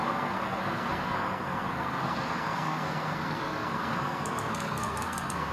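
Steady hiss of background noise. About four and a half seconds in, a quick run of light clicks: the pawls of an SSS clutch hand model ticking over the ratchet teeth as the clutch is turned in its disengaged, ratcheting position.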